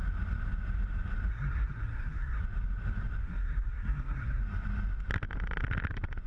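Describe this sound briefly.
Four turboprop engines of a C-130 Hercules heard from inside the cockpit on final approach: a loud steady drone with a deep rumble and a steady propeller tone.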